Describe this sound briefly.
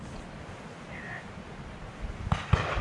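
Shotguns firing on a driven pheasant shoot.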